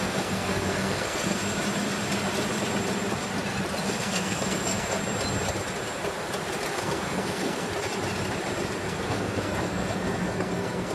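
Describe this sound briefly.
Caterpillar crawler dozer's diesel engine running steadily under load as its single-shank ripper tears through rocky ground.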